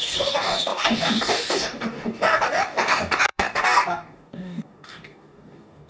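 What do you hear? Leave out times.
Pet cockatiel giving a run of loud, harsh screeching calls.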